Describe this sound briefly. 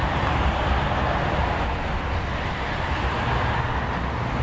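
Road traffic noise: a steady rush of passing cars that grows slowly louder.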